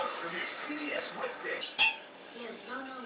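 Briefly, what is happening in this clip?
Metal utensil clinking and scraping against a saucepan and a plate, with a few sharp clinks.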